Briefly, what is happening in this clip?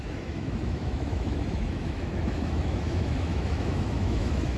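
Autorack freight cars rolling past close by: a steady rumble of steel wheels on rail with clickety-clack over the rail joints.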